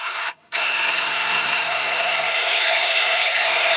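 Black+Decker cordless drill with a 1/4-inch bit boring a pilot hole through hardboard into the wooden baseboard side behind it. The drill blips briefly at the start, then runs with a steady whine from under a second in.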